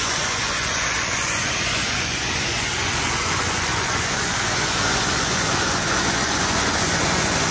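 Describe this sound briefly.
High-pressure washer spray hissing steadily as a tight fan stream from a multi-nozzle wand is edged along a window sill and siding, flushing out mold, mildew and grime, over a steady low engine hum.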